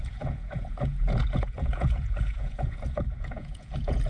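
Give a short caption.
Water splashing and lapping against the nose of a moving stand-up paddleboard, picked up close to the waterline, over a steady low rumble with frequent small splashes.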